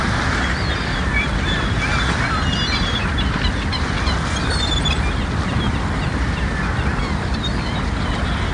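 Outdoor harbour ambience: a steady low rumble, with short high bird calls scattered through the first two-thirds.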